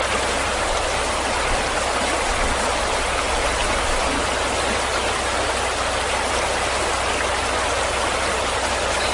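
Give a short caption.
Steady rush of water with small waves washing and splashing, with a few slightly louder splashes.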